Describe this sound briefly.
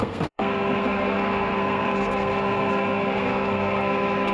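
A large vehicle's engine idling steadily, a hum with a clear pitch.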